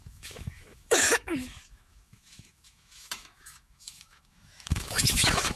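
A sharp, breathy vocal burst about half a second in, like a sneeze or a sudden exclamation. Near the end comes about a second of rustling and rumbling from the phone being handled, its microphone rubbed or covered.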